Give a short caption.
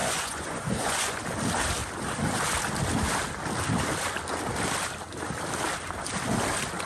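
Someone wading through shallow marsh water among tule reeds.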